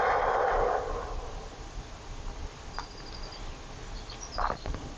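A person's long breath out, fading away about a second in, then quiet room tone with a single small click, faint high chirps and a brief soft breath-like noise near the end.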